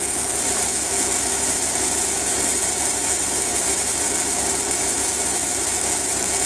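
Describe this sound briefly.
Alternator-driven Tesla coil rig running at 20-volt operation: a steady mechanical drone under a strong high hiss.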